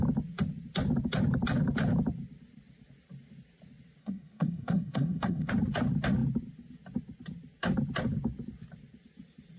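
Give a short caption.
Machete striking bamboo poles.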